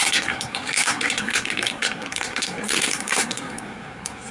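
Plastic candy packaging crinkling and crackling as it is opened and handled, in a quick run of sharp crackles that die down near the end.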